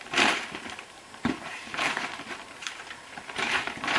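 Plastic food packaging crinkling and crackling as it is handled, in several short bursts, with a light thump about one and a half seconds in.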